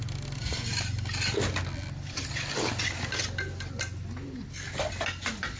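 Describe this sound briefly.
Kitchenware being handled: metal utensils clinking and knocking against pots and bowls.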